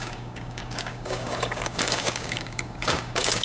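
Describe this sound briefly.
Rummaging for a cable.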